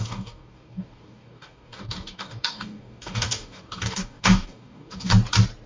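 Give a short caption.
Typing on a computer keyboard.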